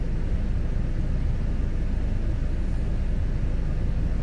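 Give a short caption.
Steady low rumble of a car heard from inside the cabin, unchanging throughout.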